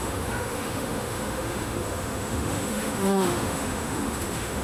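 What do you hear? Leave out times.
A colony of Italian honey bees buzzing steadily around an opened top-bar hive.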